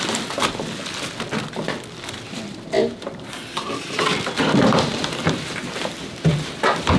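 Handling noise from a heavy, plastic-wrapped freeze dryer being hauled out of its wooden shipping crate: the wrap crinkles and the wood knocks and scrapes. The loudest knocks come about four seconds in and near the end, as the empty crate tips over.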